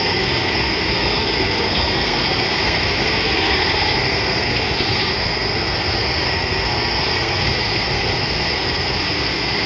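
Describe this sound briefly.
Evening chorus of crickets and other insects: a steady, unbroken high trill.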